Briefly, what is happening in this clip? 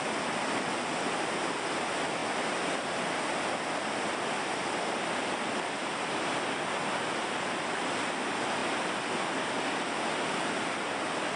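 Floodwater of a flash-flooded creek rushing and churning through a stone-walled channel: a loud, steady rush of white water.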